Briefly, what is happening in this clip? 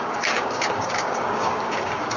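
Great Dane puppy chewing raw chicken back.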